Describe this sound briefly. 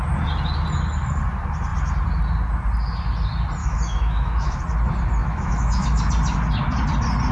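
Small birds chirping on and off in the background, over a steady low rumble.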